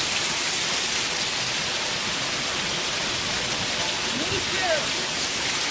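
Heavy rain pouring down steadily.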